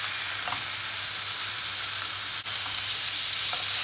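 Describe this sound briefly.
Beef tenderloin steaks searing in a hot grill pan, sizzling steadily.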